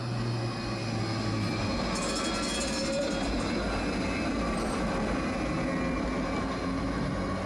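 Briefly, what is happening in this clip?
Electric low-floor city tram running past on street track, with a steady whine from its drive over the rumble of wheels on rail.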